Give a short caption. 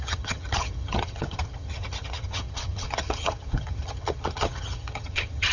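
Ink blending tool rubbed and dabbed along the edges of paper: a run of quick, light scratchy strokes.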